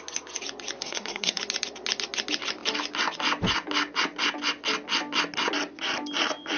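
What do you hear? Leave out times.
The sharp edge of a broken glass shard scraped back and forth along a wooden dowel, shaving it like a cabinet scraper.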